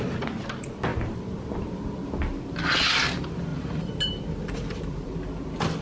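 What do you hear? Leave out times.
Hotel room door's lever handle and latch clicking several times in quick succession as the door is opened.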